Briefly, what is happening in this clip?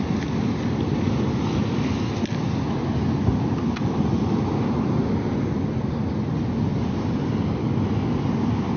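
Strong wind on the microphone and rough surf making a steady, loud rumble, with a few faint clicks from hands working bait.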